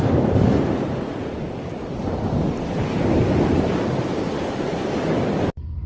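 Sea surf: a steady wash of waves that swells and eases, then cuts off suddenly near the end. A quieter low rumble follows.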